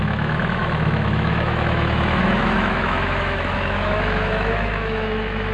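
Mitsubishi Canter truck's diesel engine running as the truck drives slowly past close by on a dirt track, growing louder about two seconds in as its side goes by.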